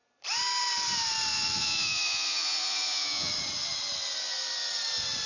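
Bosch Profactor GSB18V-1330C brushless cordless drill driving a large lag screw into stacked pine lumber. Its whine starts suddenly about half a second in and slowly drops in pitch as the motor loads down with the lag sinking deeper, with low rumbles from the wood underneath.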